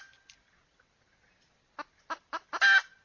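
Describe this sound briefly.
Red junglefowl hen calling.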